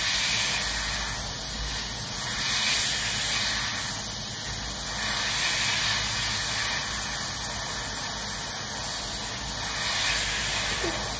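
Iwata HP-CS airbrush with a 0.35 mm nozzle at about 13 PSI, hissing as it sprays very thin dark brown paint in short passes that swell and ease every second or two, gradually building up an exhaust stain.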